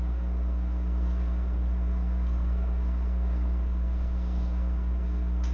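Steady, loud, low electrical hum with a buzzing stack of overtones, unchanging throughout.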